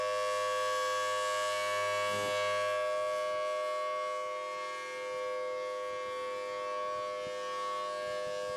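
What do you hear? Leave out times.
Federal Signal Thunderbolt 1000T single-phase civil defense siren sounding a steady tone in a scheduled siren test.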